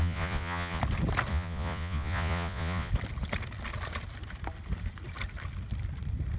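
Bulls mountain bike riding over a loose dirt and gravel track: wind buffeting the microphone under a dense crackle of tyres crunching gravel and the bike rattling over bumps. The crunching and rattling thin out about halfway through as the surface turns to smoother packed dirt.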